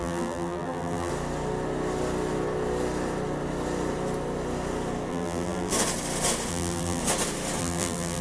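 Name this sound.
grinding mill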